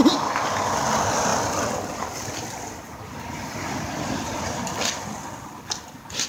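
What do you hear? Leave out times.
Steady rushing outdoor background noise.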